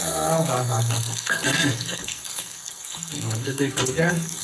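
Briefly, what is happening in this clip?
Chopped onions hitting hot oil in a kadai: a sizzle starts suddenly and keeps going as a spatula stirs them in the pan.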